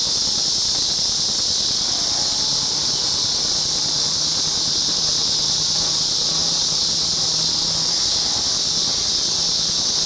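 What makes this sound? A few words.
insects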